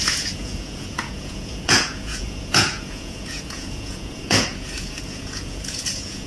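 Large kitchen knife chopping into a coconut's fibrous husk: three sharp chops, the first two close together and the third about two seconds later, with a few lighter knife taps between.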